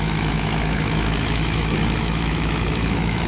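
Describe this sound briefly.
Diesel tractor engines running hard under load as a Mahindra Arjun 555 DI on a tow chain helps a John Deere 5042D haul a fully loaded trolley uphill.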